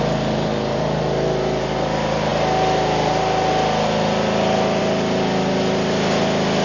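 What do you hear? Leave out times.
A Toro Wheel Horse riding mower's 16 hp Briggs & Stratton engine running steadily while the mower is driven at low speed.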